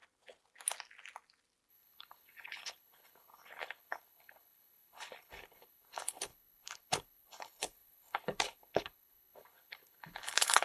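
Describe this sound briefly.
Fluffy slime with small beads being squeezed, folded and stretched by hand, giving a run of sticky crackles and pops.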